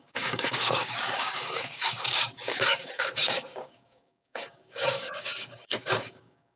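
Cardboard box being handled and opened: cardboard scraping and rubbing against cardboard as a box slides out of its mailer and its lid flap is lifted, in several bursts with a sharp click about five and a half seconds in.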